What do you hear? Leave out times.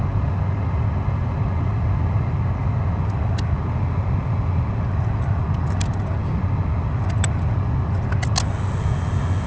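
Steady low rumbling blower noise from repair-bench equipment.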